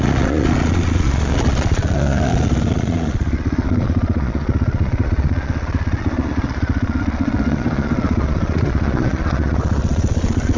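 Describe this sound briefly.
Kawasaki KX450F's single-cylinder four-stroke engine running on trail, revving up and down as the throttle is worked, with rattling and clatter from the bike over rough ground.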